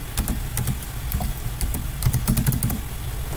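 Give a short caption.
Typing on a computer keyboard.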